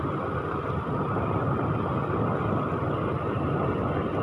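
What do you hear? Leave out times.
Steady rush of wind and road noise from a moving scooter.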